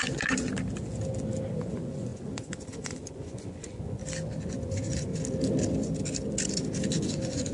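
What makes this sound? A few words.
firework handling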